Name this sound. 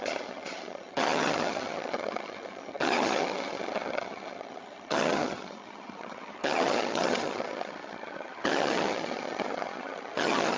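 firework cake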